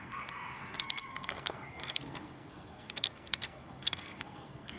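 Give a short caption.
A steel screwdriver scraping and clicking against the metal end housing of an old table-fan motor around its bearing seat, in irregular sharp ticks and scrapes.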